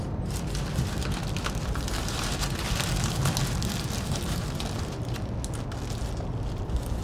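Crumpled paper wrapping crinkling and rustling in a person's hands, a dense run of small crackles that is loudest in the middle and tails off near the end, over a low steady hum.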